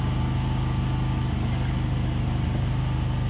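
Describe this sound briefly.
Steady, unchanging drone of a running engine or motor.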